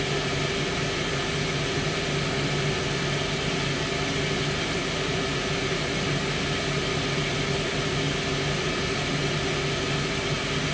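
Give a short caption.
Tower air fryer oven running, its fan blowing with a steady, unchanging hum and hiss.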